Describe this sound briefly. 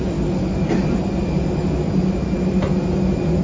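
Steady hum inside an Airbus A321 airliner's cabin.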